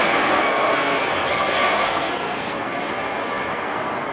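Military helicopters, a Black Hawk and a Chinook, flying overhead: a steady rushing engine and rotor noise with a faint high turbine whine, growing quieter about halfway through.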